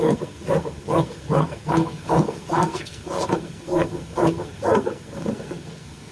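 Large fabric scissors cutting through cloth: a steady run of snips, about two and a half a second, growing fainter and stopping about five seconds in.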